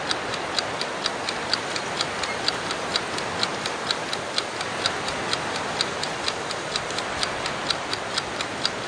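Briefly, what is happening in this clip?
Clockwork timer of a rotating time-lapse camera head ticking steadily and fast, over a steady hiss.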